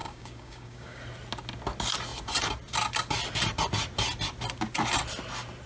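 Cardstock being handled: the paper pocket slides and rustles against the card base and the board as it is lined up and pressed into place. The soft, quick scraping and rustling starts about two seconds in.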